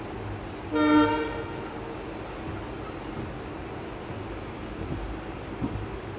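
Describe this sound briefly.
Passenger train running steadily along the track, heard from inside a coach.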